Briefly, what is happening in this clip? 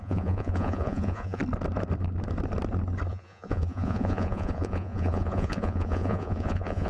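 Mountain bike riding down a dirt singletrack, heard through a bike-mounted camera: a steady low rumble from wind and vibration on the microphone, with constant clatter and rattling from the trail.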